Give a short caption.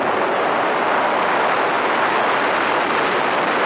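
Steady rush of airflow and the electric pusher motor and propeller of an FPV Raptor radio-controlled plane in flight, picked up by the onboard camera.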